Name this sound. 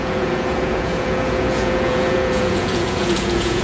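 lathe wiping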